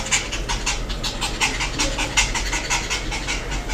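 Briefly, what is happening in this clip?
Shiba Inu puppy whining.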